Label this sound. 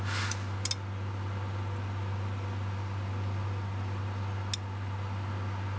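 drill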